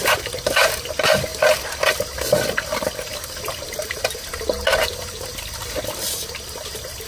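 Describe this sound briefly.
Brief, intermittent water sounds broken by a few sharp clicks or knocks.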